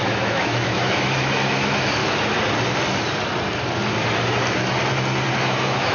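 Lifted Chevrolet mud truck on tall tractor-tread tires running wide open through a mud pit: a loud, steady engine drone over the rush of tires churning and slinging mud.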